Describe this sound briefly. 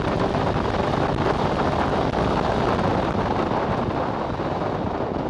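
Can-Am Maverick X3 DS's turbocharged three-cylinder engine accelerating hard through a Yoshimura exhaust with cat-delete pipe and a tri-pipe tail mod meant to raise the exhaust note's pitch.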